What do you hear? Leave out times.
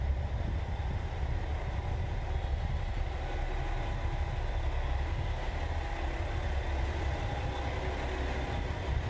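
Diesel railcar's underfloor engine idling steadily, a low, even rumble with a faint steady hum above it.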